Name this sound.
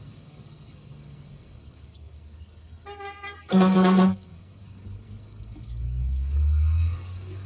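truck horn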